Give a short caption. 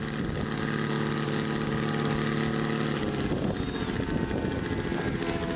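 Radio-controlled model airplane engine running steadily.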